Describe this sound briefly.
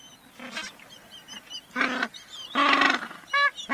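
African penguins braying.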